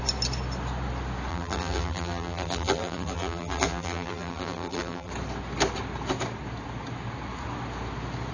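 Steel open-end wrenches clinking against each other and the wire hanger as they are slipped on, a handful of sharp metallic clicks spaced out over a steady low hum.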